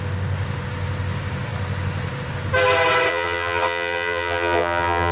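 Diesel freight locomotive's air horn sounding one long chord of several notes starting about two and a half seconds in, sounded as the train approaches a grade crossing, over the steady low rumble of the train.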